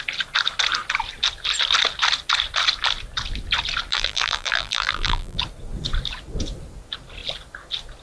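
African wild dogs moving and feeding right by the microphone: a quick, irregular run of crunching clicks, thickest for the first five seconds and thinning out after.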